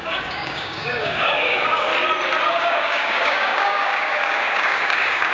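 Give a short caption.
A handball bouncing and being dribbled on a wooden sports-hall floor, with players' and spectators' voices throughout, all echoing in a large hall.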